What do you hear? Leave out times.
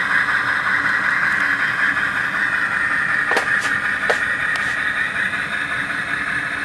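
HO-scale Bowser model of an Alco C630M diesel locomotive, its Tsunami sound decoder playing a running diesel engine sound through the model's small speaker as it moves along the track. The sound is steady.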